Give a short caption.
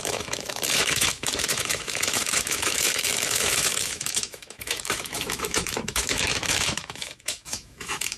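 Thin clear plastic wrapping crinkling and crackling as it is peeled open and handled around a planner and a stack of paper inserts.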